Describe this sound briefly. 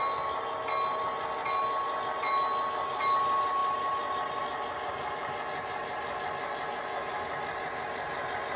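Model diesel locomotive sound.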